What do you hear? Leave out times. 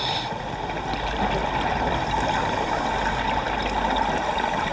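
Underwater ambience heard through a camera housing.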